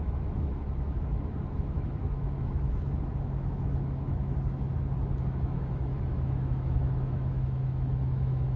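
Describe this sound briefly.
Steady low drone of engine and tyre-on-road noise heard inside a car's cabin while cruising at highway speed.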